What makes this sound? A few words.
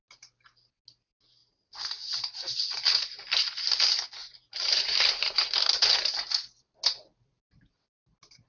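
rustling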